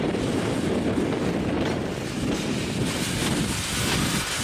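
Freight train of grain hopper cars rolling past, with a steady low rumble of steel wheels on the rails and wind buffeting the microphone.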